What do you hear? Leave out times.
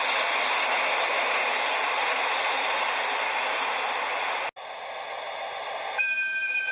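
Model train running on the layout track.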